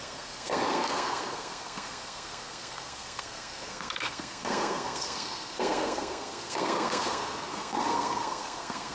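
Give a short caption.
Tennis ball struck by a racket and bouncing on an indoor court, each hit a sharp pop with echo in the hall.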